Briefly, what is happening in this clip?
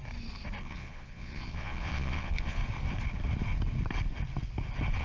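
Wind rumbling on a head-mounted camera microphone.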